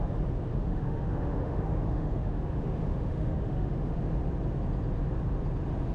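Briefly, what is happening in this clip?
Semi truck driving at highway speed, heard from inside the cab: a steady low drone of diesel engine and road noise.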